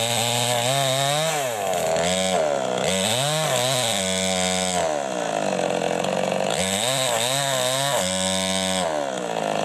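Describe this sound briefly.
Small two-stroke petrol chainsaw cutting into the base of a standing tree trunk. The engine revs up and drops back again and again as the throttle is worked through the cut, with a steadier stretch of running in between.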